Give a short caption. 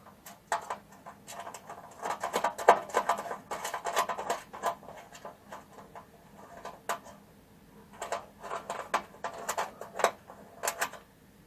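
Small metallic clicks and scraping on a thin tin lid as a toggle switch's mounting nut is screwed down by hand.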